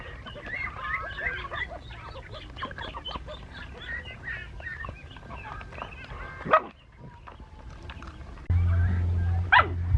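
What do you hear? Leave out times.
Small pets crying over one another in many quick, short calls.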